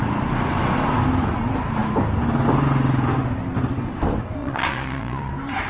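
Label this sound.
engine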